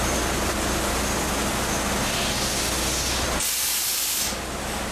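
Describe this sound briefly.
CNC machining centre running with flood coolant spraying onto an aluminium cylinder head as a 3/8 UNC tap threads the bolt holes: a steady hiss over a low machine hum.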